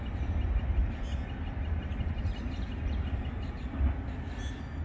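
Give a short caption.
Low rumble of a departing freight oil train receding into the distance, slowly fading.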